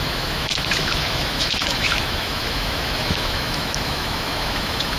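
Steady wind and water noise at the water's edge, with a few sharp clicks: a loud one just under a second in, a quick cluster around two seconds, and fainter single ticks later.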